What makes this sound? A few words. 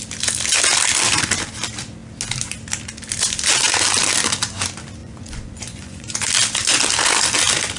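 card pack wrapper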